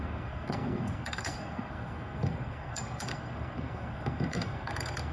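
A wrench clicking and clinking against the steel nuts and brackets of a brake booster as the mounting brackets are adjusted and tightened: light, irregular metallic clicks, some in quick little clusters.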